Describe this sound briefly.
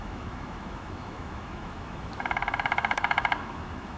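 Male downy woodpecker drumming on a wooden utility pole.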